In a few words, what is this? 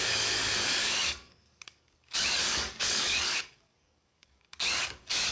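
impact driver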